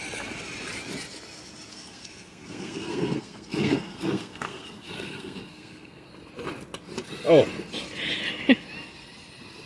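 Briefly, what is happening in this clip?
Electric RC rock crawlers' motors and gear drivetrains whining.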